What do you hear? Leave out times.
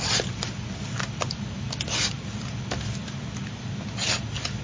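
Plastic shrink wrap on a trading-card box being slit and rubbed by hand.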